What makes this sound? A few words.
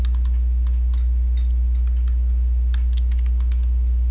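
computer keyboard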